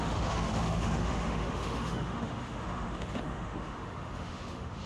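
A car passing on the street, its tyre and engine noise swelling to its loudest about a second in and then fading away.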